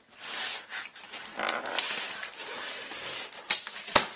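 Cardboard monitor box being handled and opened: rubbing and scraping of cardboard, with two sharp knocks near the end.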